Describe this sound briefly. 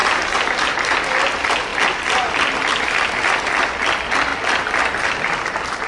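Spectators applauding a point in a table tennis match.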